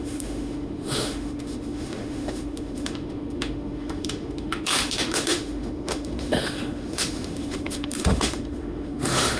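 Someone eating a crunchy wafer biscuit: scattered crunches and crinkles of chewing and handling the snack and its wrapper, over a steady low hum.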